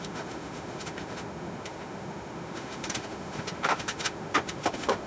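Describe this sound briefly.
Irregular metallic clinks and knocks of a steel hot rod frame, its parts and hand tools being handled and fitted onto the axles.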